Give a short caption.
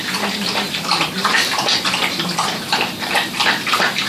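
Two dogs lapping water from one bowl.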